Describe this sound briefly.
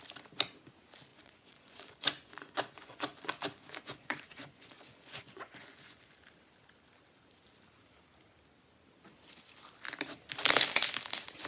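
Clear glue slime packed with fishbowl beads being squeezed, stretched and pressed by hand, giving dense crackling pops and crunches from the beads.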